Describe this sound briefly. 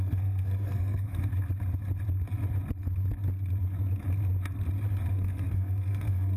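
Steady loud low rumble of a bicycle rolling on asphalt, picked up by a GoPro Hero 2 clamped to the seat post: road vibration through the frame and wind on the camera.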